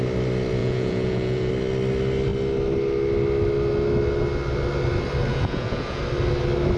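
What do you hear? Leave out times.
Small motor scooter engine running steadily under way.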